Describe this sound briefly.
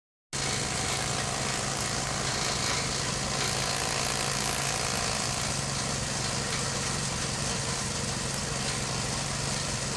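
Motorized grass chopper running steadily as grass stalks are fed into its hopper.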